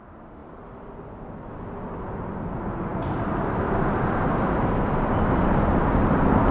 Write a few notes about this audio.
Quick recording underneath the bridge!